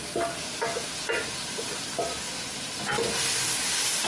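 Metal cookware clinking sharply about six times as masala is scraped out of a metal pot into a karahi. About three seconds in, a frying sizzle swells as the karahi is stirred.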